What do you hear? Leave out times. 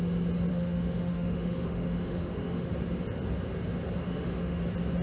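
Steady cabin drone inside a Boeing 717 taxiing with its engines at idle: one low hum that holds throughout, over an even rush of air.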